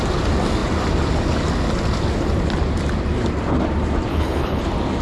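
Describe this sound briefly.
Boat engine running low and steady at idle, with wind noise on the microphone. A few short sharp clicks are scattered through it.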